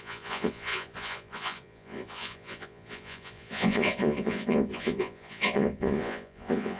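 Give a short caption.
Rusted bench vice being forced by hand, its stuck sliding jaw scraping and clunking metal on metal as it is rocked back and forth to free it. Long runs of rough scraping and knocks.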